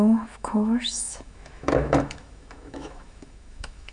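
A woman's brief wordless vocalising: a held hum at the start, then a short sound sliding upward. A single sharp knock comes about two seconds in, and a small click near the end.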